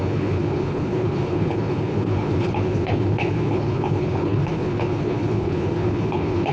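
Light, irregular clicks and taps of a metal fork pricking rolled sheermal dough and touching the wooden board beneath, starting about two seconds in, over a steady low background hum.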